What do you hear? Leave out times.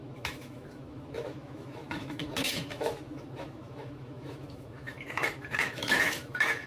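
Close-miked crunching and chewing of hard roasted clay lumps, sharp crackly crunches.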